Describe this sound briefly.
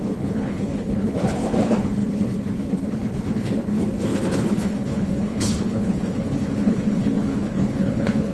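A steady low hum and rumble of background machinery or traffic.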